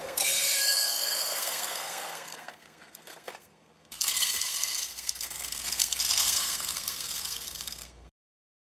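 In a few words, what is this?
coffee beans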